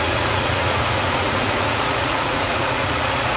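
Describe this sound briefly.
Sawmill headrig running: a band saw cutting a squared cant on a Hurdle log carriage, a steady loud mechanical din.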